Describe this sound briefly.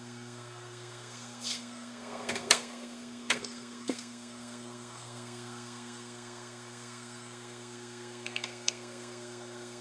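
Milling machine during an end-mill change.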